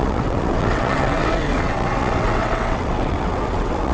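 Yamaha R15 motorcycle riding at road speed: its engine running under a heavy, steady rush of wind buffeting the microphone.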